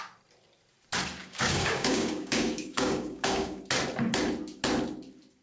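Fists punching a cheese-and-egg-topped pizza over and over: one blow near the start, then a rapid run of about ten heavy thuds.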